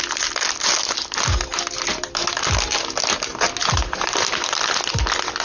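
Metallic foil blind-box pouch crinkling as it is opened and handled by hand, with four soft low thumps about a second apart.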